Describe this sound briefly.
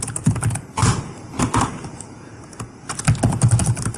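Computer keyboard typing in short bursts of key clicks with pauses between them.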